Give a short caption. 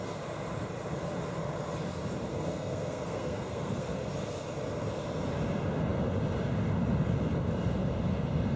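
Twin-engine jet airliner's engines running close by, with a steady high whine.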